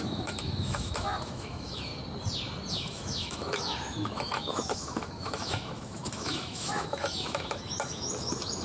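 Birds chirping outdoors: many short, quick calls that fall in pitch, one after another, over a faint steady high tone. A few sharp clicks and taps of handling the chainsaw's parts and screws break in now and then.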